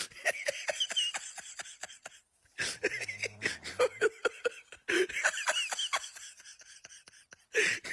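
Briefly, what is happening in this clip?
A person laughing in short bursts of giggles and chuckles, in several spells with short pauses, over many small sharp clicks.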